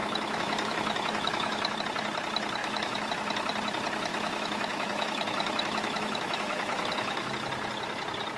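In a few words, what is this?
truck engine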